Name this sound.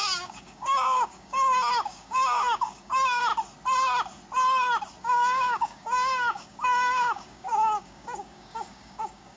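baby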